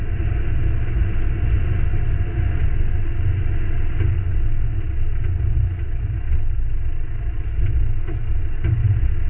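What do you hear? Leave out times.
Ford Ranger driving along a rough dirt forest track: a steady, loud low rumble of engine and tyres on the track, with occasional knocks and rattles from bumps.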